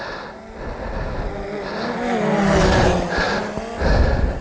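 DJI quadcopter drone's propellers humming as it flies back in. The hum rises a little in pitch and grows louder about three seconds in.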